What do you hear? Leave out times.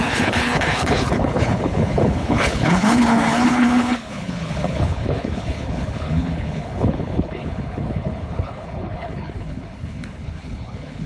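Two Opel hatchbacks, a Kadett and a Corsa, revving their engines at a drag strip start line.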